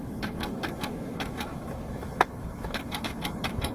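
Camera shutter clicking over and over, rapid and irregular, with one louder click about two and a half seconds in: the camera is being fired by a lightning trigger that keeps going off without any lightning, which the chasers put down to the trigger being sensitive to light.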